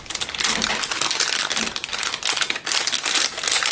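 Clear plastic bag crinkling irregularly as hands handle and open a small bagged camera mount.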